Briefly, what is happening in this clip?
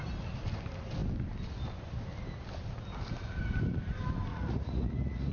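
Wind rumbling on the microphone and footsteps on grass while walking, with a few faint, short high-pitched calls in the background.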